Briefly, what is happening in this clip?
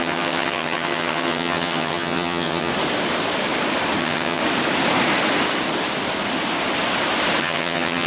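Sea waves breaking on a beach.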